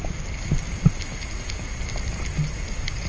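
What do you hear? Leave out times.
Sea water moving: a steady low rumble with scattered small clicks and knocks.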